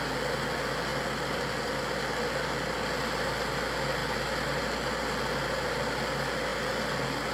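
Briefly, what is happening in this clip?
Handheld torch flame running with a steady hiss, heating the nail of a glass dab rig.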